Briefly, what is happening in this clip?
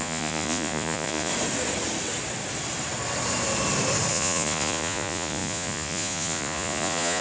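Freight train of hopper, tank and box cars rolling past at speed, steel wheels clattering over the rail joints, with a thin high wheel squeal.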